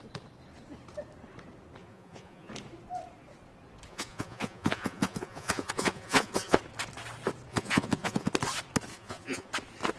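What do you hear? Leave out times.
A basketball player moving on a paved court.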